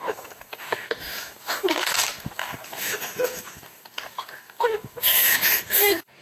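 People laughing and exclaiming in short bursts, rising to a louder, shrill outburst near the end that breaks off suddenly.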